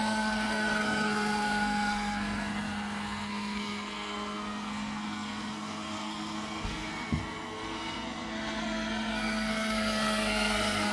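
Hirobo EC-135 radio-controlled scale helicopter in flight, its rotor and motor running at a steady pitch. It grows fainter through the middle and louder again toward the end as it moves about. There is a brief knock about seven seconds in.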